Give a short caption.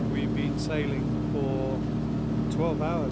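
Water rushing along a sailing yacht's hull under sail, with wind on the microphone.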